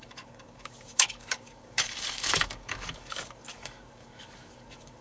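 Small clicks and a rustling rattle of cables and plastic as the FM antenna connectors are pressed at their release tabs and pulled off the back of the car's original radio unit. There is one sharp click about half a second in and a longer scraping rustle around one and a half seconds in.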